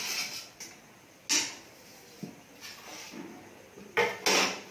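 A blade scrapes around the inside of a metal cake tin to loosen a baked pound cake. Then come several separate knocks as the tin is upturned onto a plate, with a sharp double clatter near the end as the tin is tapped to release the cake.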